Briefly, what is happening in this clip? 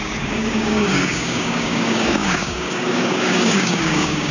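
Formula Renault single-seater's four-cylinder engine running hard at speed, its note climbing slowly.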